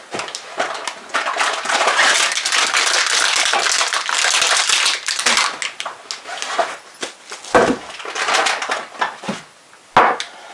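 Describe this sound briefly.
Plastic bags rustling and crinkling in long stretches as food is unpacked, with a few sharp knocks of tins and packages set down on a wooden table.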